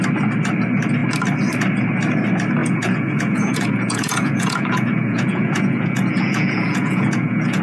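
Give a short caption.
Singer 66 lock-stitch sewing machine stitching slowly through thick fabric.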